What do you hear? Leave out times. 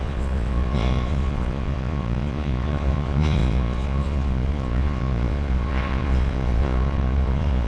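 Busy city street ambience: a steady low rumble of idling and passing motor traffic.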